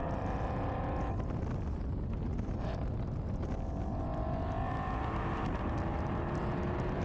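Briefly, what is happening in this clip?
Ford Shelby GT500's supercharged 5.2-litre V8 and exhaust under hard acceleration, its pitch rising repeatedly through the gears with short breaks at the upshifts.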